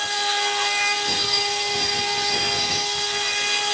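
Plunge router running at a steady whine, working a mortise in a wooden beam.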